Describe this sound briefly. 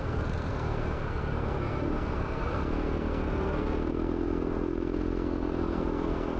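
Motorcycle engine running while riding at speed, with a strong low rumble underneath.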